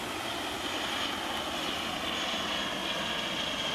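A-10 Thunderbolt II's twin General Electric TF34 turbofan engines in a slow fly-by: a steady high-pitched whistle over a broad rushing jet noise, growing slowly louder.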